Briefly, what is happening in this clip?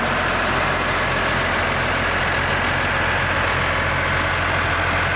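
Six-cylinder, 411-cubic-inch diesel engine of a 2010 Case IH Maxxum 125 tractor running steadily at idle.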